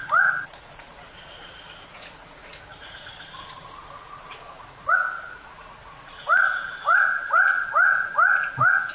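An animal calling in bouts of short notes, about three a second, each sweeping up in pitch and levelling off: a short bout at the start and a longer one in the second half. A steady high insect buzz runs underneath.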